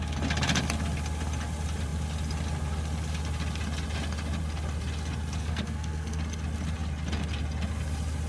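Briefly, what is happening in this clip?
Engine of a Scorpion 500 land drainage machine running steadily, with a few sharp knocks or clanks at irregular moments.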